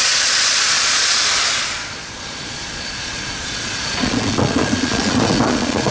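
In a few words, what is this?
steam locomotive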